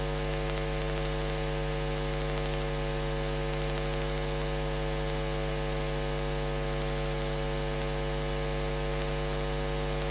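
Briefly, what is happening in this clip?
Steady electrical hum made of several constant tones over a faint hiss, unchanging throughout.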